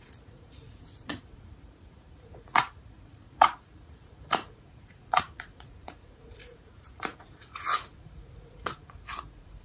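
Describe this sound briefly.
Thick slime being peeled out of a plastic tub and pressed by hand, giving irregular sticky clicks and pops, along with the light knocks of the plastic tub being handled.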